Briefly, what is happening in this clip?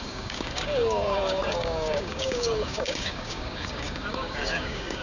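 Tennis rally on a hard court: repeated sharp racket strikes and ball bounces, with a few players' voices calling out between shots over a steady low rumble.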